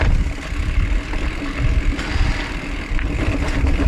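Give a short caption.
Mountain bike riding a dirt trail: tyres rolling over dirt and rocks with scattered clicks and rattles, wind rumbling on the back-mounted camera's microphone, and a steady hum.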